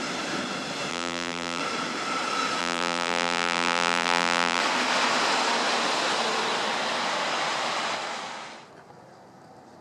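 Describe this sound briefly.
Locomotive-hauled Regional-Express train of double-deck coaches running along the platform track.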